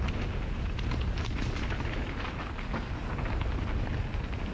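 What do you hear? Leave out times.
Wind buffeting a helmet-mounted camera's microphone on a mountain bike descent, a loud steady low rumble, with the tyres crunching over gravel and many short clicks and rattles from the bike.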